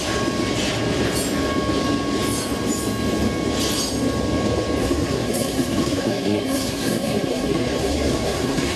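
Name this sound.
freight train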